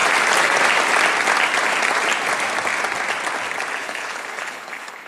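Concert audience applauding, fading gradually over the last few seconds and then cutting off suddenly near the end.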